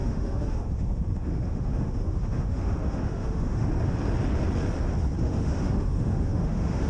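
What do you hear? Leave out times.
Wind rushing over the microphone of a camera carried by a skier moving downhill, a steady loud rumble.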